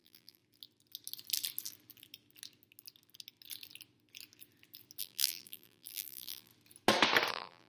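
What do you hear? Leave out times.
A candy wrapper crinkling and rustling in the hands as it is worked open.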